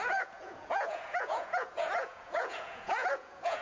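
Caucasian shepherd dog barking in quick succession at a training decoy, about two barks a second, each bark rising and falling in pitch.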